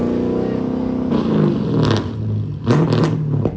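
Dodge Charger SRT's V8 revving high, the revs dropping and then climbing and falling again. Several sharp exhaust pops and cracks come as the exhaust spits flames.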